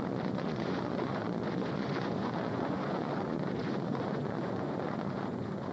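Rumbling roar of a large explosion, holding steady and then slowly fading near the end.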